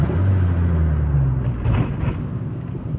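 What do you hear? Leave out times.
Turbocharged Audi A3 engine, tuned to about 250 hp, running while driving. The engine note holds fairly steady revs with a few brief breaks in pitch.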